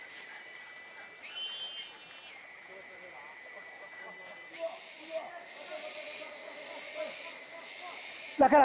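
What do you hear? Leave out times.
A steady, high insect drone of forest cicadas.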